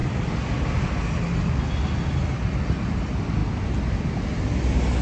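Road traffic: cars passing on the street, a steady low rumble.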